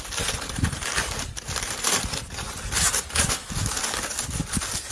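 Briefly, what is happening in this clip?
Irregular rustling and crinkling.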